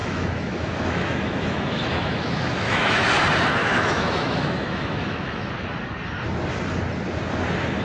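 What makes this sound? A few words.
airplane engine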